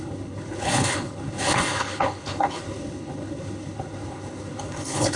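Kitchen knife slicing a carrot into thin rounds on a plastic cutting board: a handful of separate, sharp knocks of the blade hitting the board at uneven intervals, with a longer pause before the last one.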